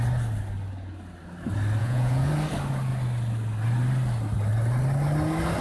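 An old Mercedes-Benz G-Wagen's engine labouring uphill in snow. The revs sag about half a second in as it nearly bogs down, then pick up again and rise and fall as the driver works the throttle, climbing highest near the end while the wheels spin and throw snow.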